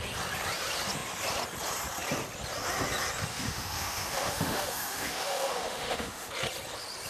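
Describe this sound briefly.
Radio-controlled off-road model cars racing around a track, their motors running, with the noise rising and falling as the cars come and go.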